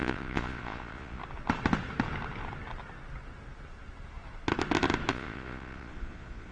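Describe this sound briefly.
Aerial fireworks display: shells bursting overhead in repeated sharp bangs and crackling.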